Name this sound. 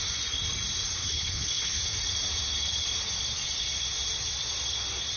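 aerosol spray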